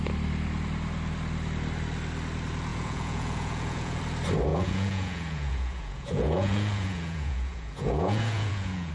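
Nissan 240SX's twin-cam four-cylinder engine idling steadily, then revved three times in quick blips, each rising sharply and falling back to idle. It is running again after a fault traced to the timing.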